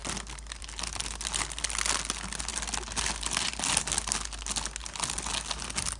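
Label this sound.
plastic bag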